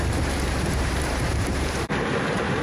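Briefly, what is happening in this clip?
Heavy rain pouring steadily.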